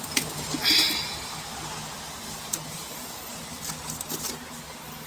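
Handling noise from the plastic detergent dispenser housing of a front-loading washing machine: a few clicks and a short scrape about half a second in, over a steady low hum.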